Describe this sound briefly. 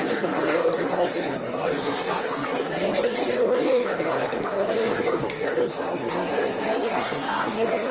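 Many people talking at once in a large hall: a steady, overlapping chatter with no single voice standing out.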